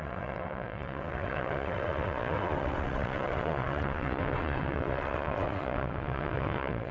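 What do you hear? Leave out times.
Boeing 767's twin jet engines on landing approach: a steady jet roar with a faint high whine that slowly drifts in pitch as the airliner passes.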